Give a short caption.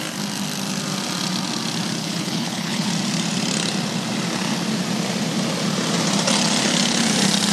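A pack of racing karts with Briggs & Stratton Animal single-cylinder four-stroke engines running on the track, their engines blending into one continuous drone.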